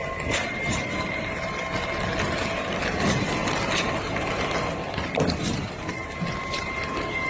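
Steady outdoor background noise with a faint steady whine, and one sharp click about five seconds in.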